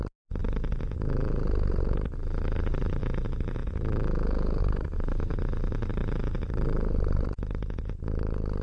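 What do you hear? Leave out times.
A domestic cat purring loudly and steadily.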